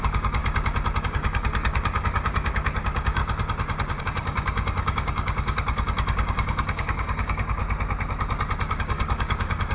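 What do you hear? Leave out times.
Wooden fishing boat's engine running steadily under way, with a rapid, even beat.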